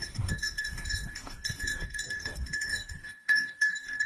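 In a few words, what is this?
bell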